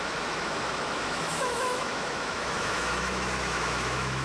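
Renault trolleybus drawing up close over constant street noise. About three seconds in, a steady low hum sets in and grows stronger.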